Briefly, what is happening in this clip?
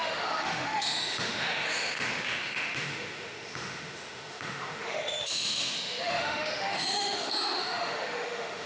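A basketball bouncing repeatedly on a hardwood gym floor during play, with players' shouting voices, all echoing in a large hall.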